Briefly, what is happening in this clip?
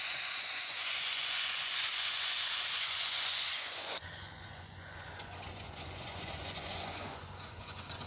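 Sandblaster blasting abrasive with a loud, steady hiss against a rusty metal sign base.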